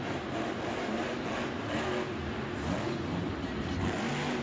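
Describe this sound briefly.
Monster truck's supercharged V8 engine running loud and revving hard as the truck drives and tips up onto two wheels, its pitch rising and falling throughout.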